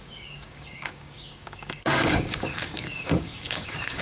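A heat-softened decal being peeled off a painted motorcycle fairing by a gloved hand: crackly rustling and peeling sounds with a few sharp clicks, starting about halfway through after a quiet stretch with faint bird chirps.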